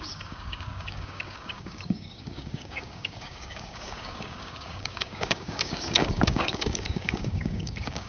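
Pony's hooves cantering on a sand arena, dull irregular thuds, growing louder and denser about five and a half seconds in.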